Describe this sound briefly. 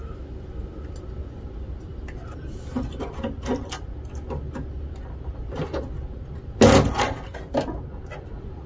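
Hands working among the cables and connectors on a printer motherboard: scattered small clicks and rustles.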